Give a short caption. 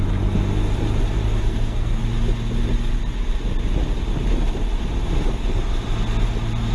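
Heard from inside the cabin, a 2007 BMW 335i's twin-turbo straight-six runs on a race track with road and wind noise throughout.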